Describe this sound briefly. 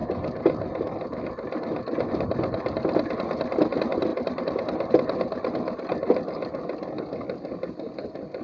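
A 4-inch scale McLaren steam traction engine running as it is driven along, making a steady, rapid mechanical chatter with a few sharper knocks.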